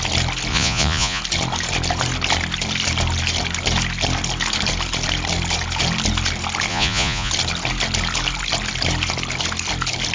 Srem, Andrews house, rumbling drainpipe during storm
Srem, Poland